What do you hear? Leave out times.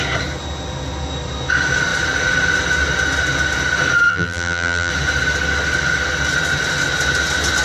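CNC lathe cutting a spinning metal workpiece with an indexable square insert drill, a steady whine from the cut over the machine's running noise.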